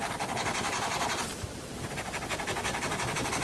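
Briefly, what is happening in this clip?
Fineliner pen scratching faintly on sketchbook paper in quick hatching strokes.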